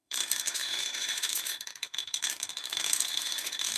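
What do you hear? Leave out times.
Glass marbles rolling and clacking along wooden wave-shaped tracks and against one another.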